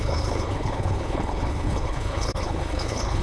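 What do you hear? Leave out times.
BSR Raven 250's 229cc air-cooled single-cylinder engine running as the dirt bike rolls off on sand.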